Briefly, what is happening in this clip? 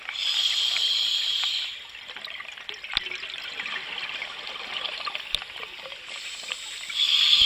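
Scuba diver breathing through a regulator underwater.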